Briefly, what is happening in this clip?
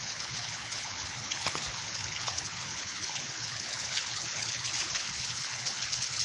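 Steady rain falling, with scattered sharper ticks of individual drops striking close by.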